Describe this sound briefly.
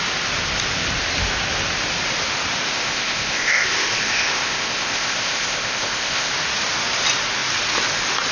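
Wood fire burning in a stone oven: a steady rushing hiss with a few sharp pops and crackles.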